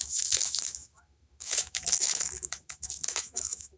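Crinkling and rustling of trading-card pack wrappers and cards being handled, in two stretches with a short pause about a second in.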